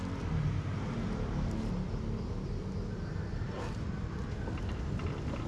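A steady, low mechanical rumble in the background, with a couple of brief knocks near the end.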